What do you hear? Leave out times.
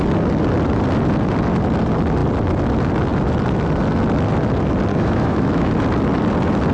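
Van Diemen RF01 Formula Ireland racing car's engine under hard acceleration.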